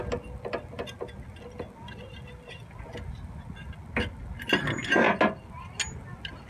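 Ratchet and spark plug socket clicking as a spark plug is worked loose: scattered light metallic clicks, with a louder burst of clicking and rattling about four and a half seconds in.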